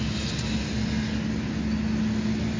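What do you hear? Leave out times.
Steady low rumble of a running engine.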